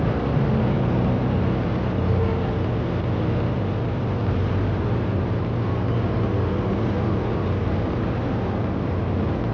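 Steady background din of a large railway station concourse, an even hum with no distinct events.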